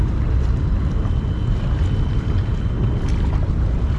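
Steady low wind noise buffeting the microphone, with a few faint light clicks.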